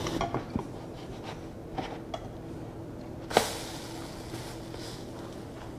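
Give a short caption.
Spatula clicking and knocking against a nonstick frying pan as a small pancake cooks.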